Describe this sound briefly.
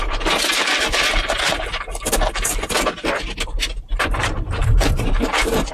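Cables being pulled out of a computer case: rustling and scraping of the cables against the case's metal panels and cut-outs, with many small clicks and knocks.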